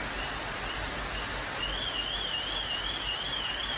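Torrential floodwater rushing down a street, a loud steady rush. Over it an alarm warbles high, about two and a half wobbles a second, faint at first and clear from about halfway.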